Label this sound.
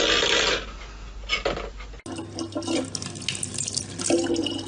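pet bowl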